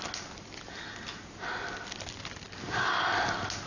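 A woman's breathy sighs and gasps of pleasure, three soft ones, the last and loudest about three seconds in.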